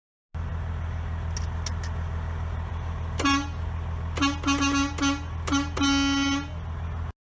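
Semi truck air horn sounded over the steady rumble of the truck's diesel engine: one short blast, then a quick run of short toots, then a longer blast near the end.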